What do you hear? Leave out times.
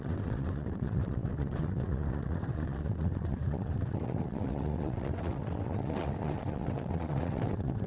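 Strong wind buffeting the microphone: a loud, steady rumble of wind noise with no other sound standing out.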